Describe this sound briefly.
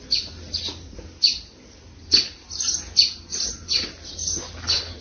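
Small birds chirping, faint.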